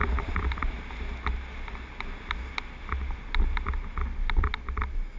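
Wind rumbling on the helmet camera's microphone, with tyre noise and frequent small clicks and rattles from a mountain bike rolling fast down a gravel road.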